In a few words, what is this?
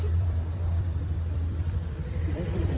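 car engine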